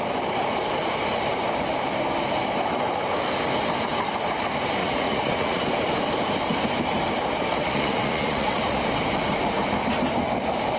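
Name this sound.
freight train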